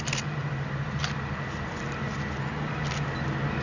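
Budd RDC railcar under way: a steady low engine and wheel drone with a few sharp, irregular clicks and rattles.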